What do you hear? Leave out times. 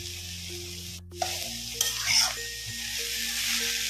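Steel spatula stirring and scraping shredded cabbage and onion around a kadhai over the gas, with a light sizzle of the vegetables frying in oil.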